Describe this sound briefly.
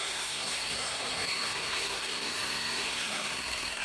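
Cordless power driver running steadily, driving a coarse screw that cuts new threads into the aftermarket radiator.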